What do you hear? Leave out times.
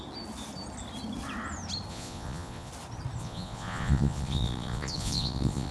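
Wild birds calling: thin chirps and whistles, with several short, harsh calls.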